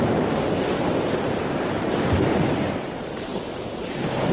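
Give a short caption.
Ocean surf with wind.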